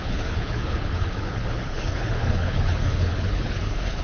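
A low, steady rumble of vehicle traffic, in outdoor street noise.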